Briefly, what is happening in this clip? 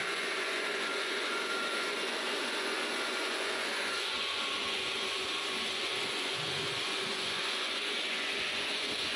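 Steady machine noise: an even rushing hiss with a faint steady hum underneath, swelling slightly a few times.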